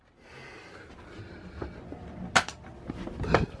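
A Nerf dart blaster firing with a sharp snap about two and a half seconds in, then a duller thump a second later, over rumble from the camera being handled.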